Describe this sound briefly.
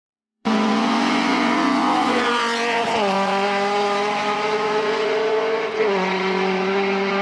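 Hill-climb race car engines at full throttle, each pulling hard up through the gears.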